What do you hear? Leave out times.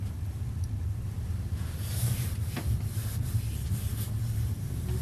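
Passenger train heard from inside the carriage as it rolls out along the station tracks: a steady low rumble, with a few sharp clicks and short bursts of high hiss.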